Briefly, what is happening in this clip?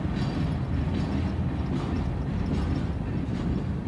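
Freight train passing.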